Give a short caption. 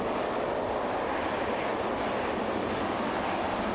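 RS-25 liquid-hydrogen/liquid-oxygen rocket engine firing steadily in a hot-fire test: a continuous, even rush of noise that holds one level throughout.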